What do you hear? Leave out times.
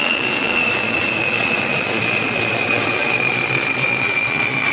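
Boeing B-52 Stratofortress's eight jet engines on a low flyover: a loud, steady rumble with a high whine that slowly falls in pitch as the bomber passes overhead and moves away.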